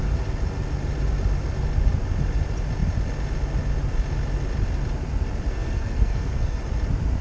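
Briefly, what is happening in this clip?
Vehicle driving steadily along a paved road: a continuous low rumble of engine, tyres and wind buffeting on a vehicle-mounted camera's microphone.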